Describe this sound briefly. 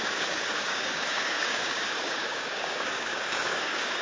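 Water rushing steadily over a beaver dam of mud and sticks, a small cascade splashing and gurgling into the stream below.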